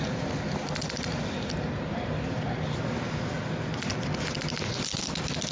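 Plastic pet cage rattling and clicking as a small dog tugs a rope toy carrot through its bars: three short bursts of quick clicks, the loudest a little after four and a half seconds in.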